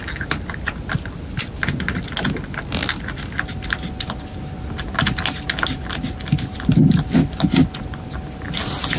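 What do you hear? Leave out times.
A cat eating.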